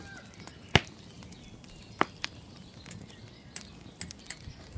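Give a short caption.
Kitchen knife slicing sucuk on a stainless steel plate: scattered light clicks and taps of the blade and plate.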